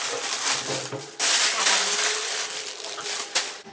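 Thin plastic bag crinkling and rustling as it is pulled off an appliance and bunched up by hand, stopping abruptly near the end.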